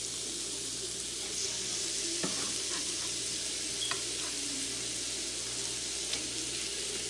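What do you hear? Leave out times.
Salmon fillets and shrimp sizzling in oil in a nonstick frying pan.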